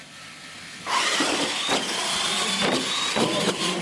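Two electric R/C monster trucks launch off the start line about a second in and accelerate hard: a rising motor and gear whine over a dense rush of noise, with a few short knocks.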